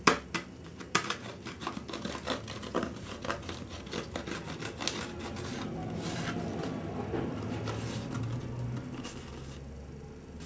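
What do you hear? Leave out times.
A blade scraping and cleaning up the rough edges of a freshly demoulded glass-cloth fibreglass moulding: a run of short, irregular scrapes and clicks.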